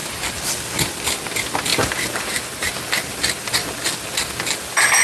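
Wooden hand pepper mill grinding black pepper: a quick run of small dry clicks and crackles as the mill is twisted. Near the end comes a short, louder clatter with a faint metallic ring.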